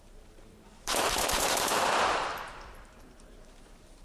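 Several .22 sport pistols fired almost together by a line of shooters: a tight cluster of sharp cracks lasting about a second, starting about a second in. The hall's echo then dies away over the next second.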